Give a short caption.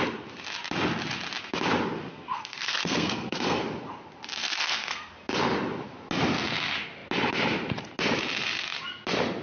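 Aerial fireworks going off in quick succession.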